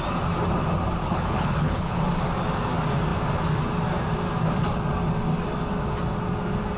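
An HTM GTL8 articulated tram running along its track, heard from on board: a steady, even rumble of wheels on the rails. A steady hum becomes audible about halfway through.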